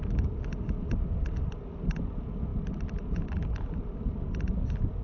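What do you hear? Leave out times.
Wind buffeting the microphone during a moving ride, a steady low rumble with many small clicks and rattles.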